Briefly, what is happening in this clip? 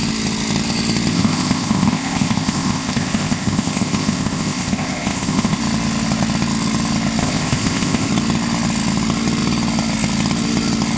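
Gas chainsaw idling with a rapid low patter.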